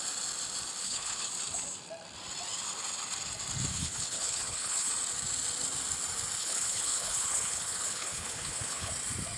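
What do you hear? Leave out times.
Radio-controlled Bruder CAT mini wheel loader's electric drive motor and gearbox whining steadily as it drives over gravel.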